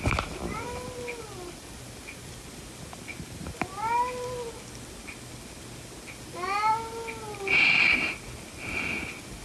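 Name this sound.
cat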